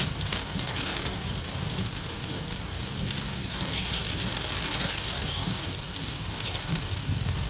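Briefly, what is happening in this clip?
Heavy rain pattering on a car's windshield and roof, heard from inside the moving car over a steady low rumble of the car on the wet road.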